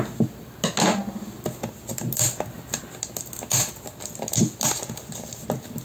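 Irregular sharp clicks and taps from hands handling a wrapped tarot deck, about a dozen spread unevenly.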